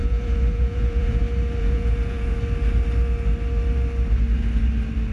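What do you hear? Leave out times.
Inline-four motorcycle engine cruising at a steady speed under heavy wind rumble on the microphone.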